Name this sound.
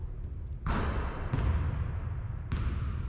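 basketball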